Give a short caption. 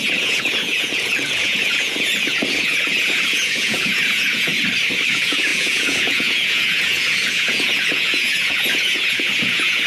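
A large flock of young chickens in a crowded poultry house peeping and chirping all at once, a dense high-pitched chatter.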